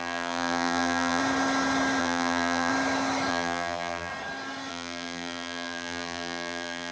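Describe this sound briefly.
Handheld hair dryer blowing steadily on wet hair: a rush of air over a steady motor hum.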